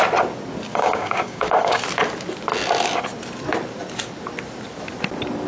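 A few light knocks and clinks of kitchen dishes being handled, with a short rustle about three seconds in.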